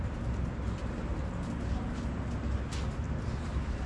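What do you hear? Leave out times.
Outdoor background noise: a steady low rumble with scattered light clicks and taps.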